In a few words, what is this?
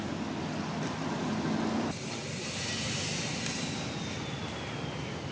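ambient noise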